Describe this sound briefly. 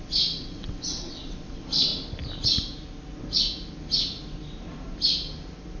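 A bird chirping.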